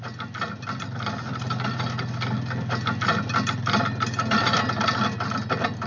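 ATV engine running slowly with a steady low hum, under a fast, irregular metallic clicking and rattling as the spool of smooth fence wire turns on its pipe axle and pays out wire. The rattling grows louder in the second half.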